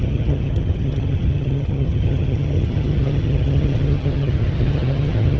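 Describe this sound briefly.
Wind buffeting and rushing over an action camera's microphone in flight on a tandem paraglider: loud, steady, deep rumbling noise.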